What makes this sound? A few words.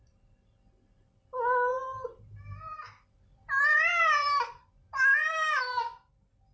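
cat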